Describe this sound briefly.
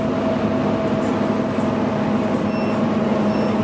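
Scania K310UB city bus heard from inside the passenger cabin while under way: the rear-mounted five-cylinder diesel engine's steady drone with driveline hum and road noise.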